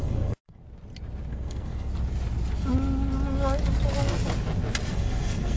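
Steady low rumble of a car's cabin, cut off completely for a moment just under half a second in and then fading back. About two and a half seconds in comes a short hummed voice lasting under a second, with faint small clicks after it.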